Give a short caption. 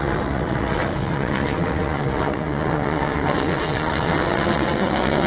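Jet engines of a formation of Aero L-39 Albatros jet trainers flying past.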